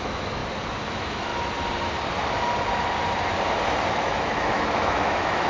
London's loudest building site? Thames Embankment, London, UK - London's loudest building site from under the Millennium Bridge
This site is being redeveloped and plans show that the new building will have a roof with gardens and walkways. Currently it is one of loudest building sites in town - constant pneumatic drills and whining machines easily audible on the opposite river bank and further. Amazing how much noise is created by 'caring constructors' for a 'green' development! In quieter moments it's possible to hear passing footsteps resonating in the metal of the millennium Bridge above.
England, United Kingdom, May 2022